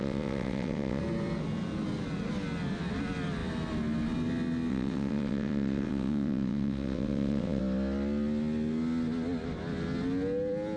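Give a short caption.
Onboard sound of a Yamaha YZF-R1 superbike's inline-four engine at race pace: it revs up hard through the gears, the pitch dropping in quick steps at each upshift.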